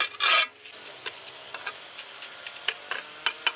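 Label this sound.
hand tools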